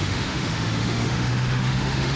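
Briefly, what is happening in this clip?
An engine running steadily at a low hum.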